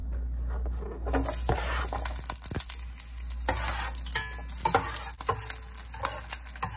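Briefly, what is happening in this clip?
Onion, garlic and dried chile frying in hot oil in an enamelware pot, with irregular crackling and spattering.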